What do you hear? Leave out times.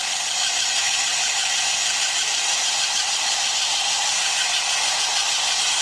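Small battery-powered electric motor of a homemade chipboard tracked vehicle running steadily as it drives the rubber-band tracks, a continuous high-pitched whir.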